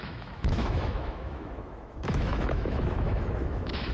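Battle explosions: a sudden blast under a second in and a louder one about two seconds in, each followed by a long low rumble with scattered sharp cracks.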